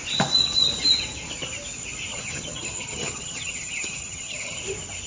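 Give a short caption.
A flock of two-week-old broiler chicks peeping continuously, many overlapping high chirps, over a steady high-pitched whine.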